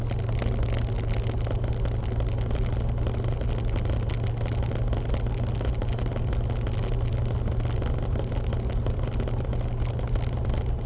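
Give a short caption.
Cessna 172's piston engine and propeller running at taxi idle, a steady low drone heard from the cabin.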